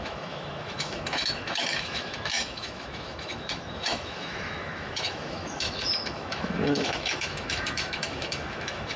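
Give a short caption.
Scattered sharp metallic clicks and ticks of bolts and nuts being started by hand into a metal motorcycle grab rack, some coming in quick little runs.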